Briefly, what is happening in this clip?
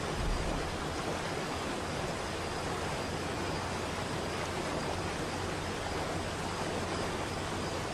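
Waterfall: a steady rush of falling water.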